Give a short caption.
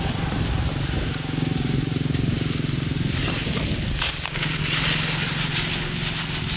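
A plastic seasoning packet crinkling and crackling in the hands as it is opened and its granules are shaken into a plastic basin.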